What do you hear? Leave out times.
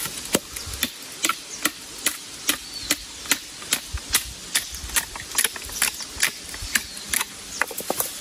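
Chopping into a piece of firewood with a blade.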